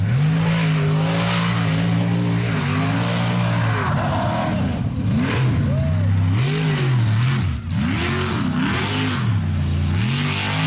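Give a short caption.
Mega truck's engine at full throttle on a dirt race course.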